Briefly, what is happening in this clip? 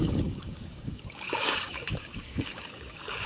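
Shallow water splashing and sloshing as people wade through a flooded paddy field and lower bamboo polo fish traps into it.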